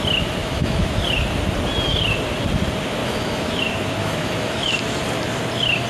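A bird calling faintly, repeating a short, high, falling note about once a second, over a faint steady hum and a few low bumps.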